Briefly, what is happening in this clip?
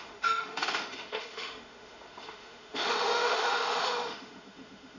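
Close handling of a small hard object: a run of clicks and scrapes.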